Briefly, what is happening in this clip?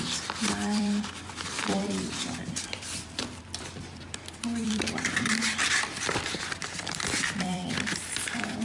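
Paper banknotes rustling and flicking as a stack of bills is counted by hand and slid into a paper envelope. A woman's voice murmurs in short, quiet phrases throughout.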